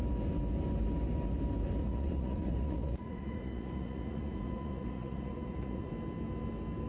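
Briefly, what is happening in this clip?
Airbus A320 cabin noise in the climb, heard from a seat beside the wing: the jet engines run with a steady rushing noise and a steady whine on top.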